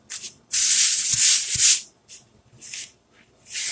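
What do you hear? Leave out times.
Hands rubbing and smoothing an adhesive stencil transfer flat.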